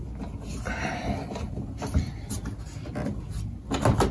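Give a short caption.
Hands fitting a knob onto an ATV's low-gear shift lever.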